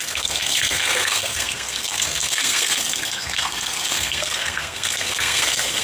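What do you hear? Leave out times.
Water trickling steadily from a PVC pipe outlet.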